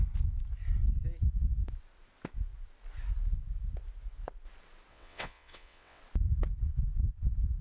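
Swedish axe splitting a log on a chopping block: a sharp crack right at the start, then further cracks and knocks about two and a half and five and a half seconds in. Wind buffets the microphone with a low rumble for the first two seconds and again near the end.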